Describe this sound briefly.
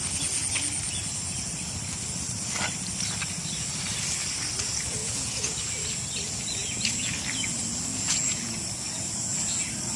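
Outdoor rural ambience: a steady high insect drone over a low rumble of wind or camera handling, with occasional soft rustles and ticks.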